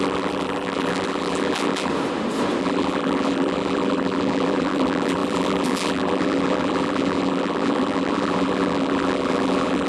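Steady loud mechanical rumble with a few sharp clicks, two close together about two seconds in and one about six seconds in.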